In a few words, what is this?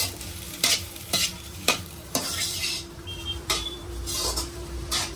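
stirring wok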